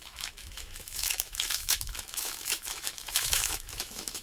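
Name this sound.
card wrapper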